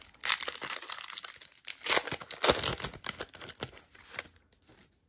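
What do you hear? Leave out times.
Foil trading-card pack wrapper being torn open and crinkled.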